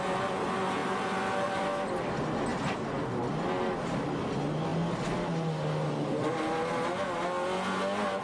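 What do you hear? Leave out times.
Rally car engine revving hard under full acceleration, heard from inside the cabin: the pitch climbs through each gear and drops at every upshift, several times over.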